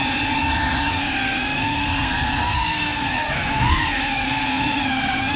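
A GEPRC CineLog35 cinewhoop quadcopter's motors and ducted propellers whine steadily as it flies, heard close up from the GoPro mounted on it. The pitch dips and then rises sharply with the throttle about three and a half seconds in, and blips briefly near the end.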